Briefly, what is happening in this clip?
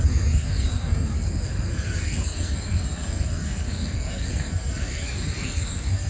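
Outdoor ambience with a steady low rumble.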